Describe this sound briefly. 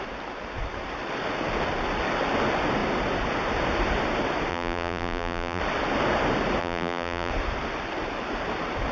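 Recording of ocean surf.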